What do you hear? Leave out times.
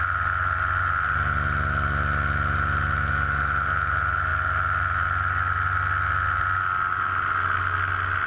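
Paramotor engine and propeller running steadily in powered flight: a constant high whine over a heavy low drone, with the engine note shifting slightly a few times.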